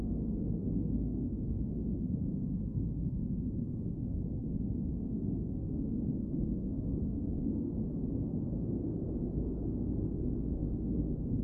Flying over a landscape. Created by Korg Mono/Polys noise-generator. Made for an atmospheric drone shot.